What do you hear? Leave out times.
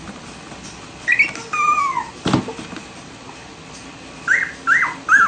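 Three-week-old Cavalier King Charles Spaniel puppies whimpering in high, squeaky cries.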